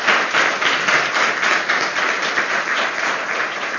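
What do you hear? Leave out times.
Audience applauding.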